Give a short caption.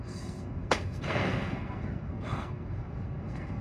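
A man breathing hard from exertion mid-set of burpees.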